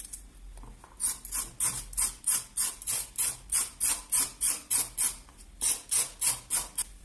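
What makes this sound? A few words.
knife scraping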